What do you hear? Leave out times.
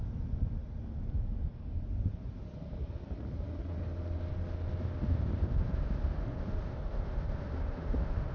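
Road noise of a moving car, with wind buffeting the microphone.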